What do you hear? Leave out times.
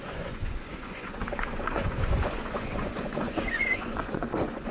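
Enduro mountain bike riding down a rocky trail: tyres crunching over stones, frame and parts rattling with many small knocks, and wind on the microphone.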